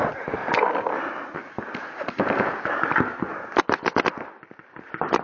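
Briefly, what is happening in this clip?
Paintball markers firing, single pops and rapid strings of shots.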